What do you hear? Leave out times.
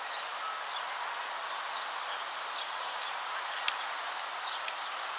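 Steady outdoor hiss across an open field.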